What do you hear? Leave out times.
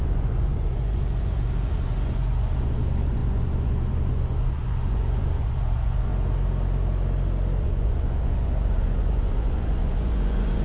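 Heavy truck's diesel engine idling with a steady low hum.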